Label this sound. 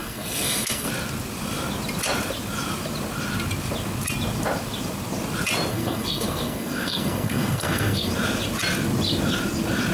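caulking gun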